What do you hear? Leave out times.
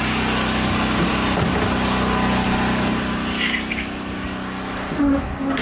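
Predator 9000 portable gas generator running steadily under load.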